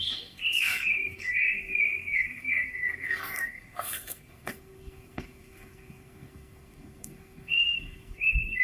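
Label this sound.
whistling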